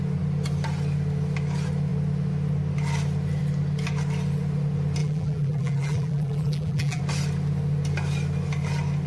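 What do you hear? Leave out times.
Chickpea curry (chole) cooking in a pan and being stirred, with frequent scrapes and clinks of the spoon against the pan and a light sizzle, over a loud steady low hum.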